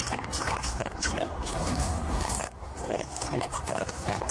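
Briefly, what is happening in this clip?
Close-miked ice eating: a thin disc of ice bitten at its edge and chewed, a quick run of crisp cracks and crunches.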